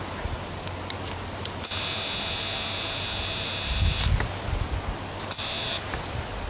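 Camcorder zoom motor whining: a steady high whine that switches on about one and a half seconds in, runs for about two seconds, and comes back briefly near the end, heard over faint hiss. A low rumble of wind on the microphone rises around the middle.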